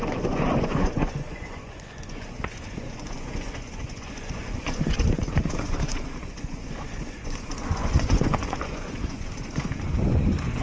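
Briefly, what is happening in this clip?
Chromoly steel hardtail mountain bike ridden fast down a rocky dirt trail: tyres rolling and scrabbling over dirt and stones, with frequent irregular knocks and rattles from the chain and unsuspended rear end hitting roots and rocks.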